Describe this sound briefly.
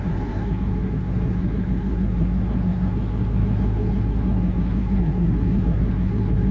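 Compact tractor engine running steadily as the tractor drives away along a dirt track, fading slightly.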